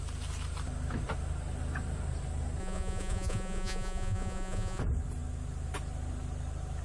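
Kia Soul idling steadily, with a few light clicks as the passenger door is opened and one loud thump of the door being shut about five seconds in.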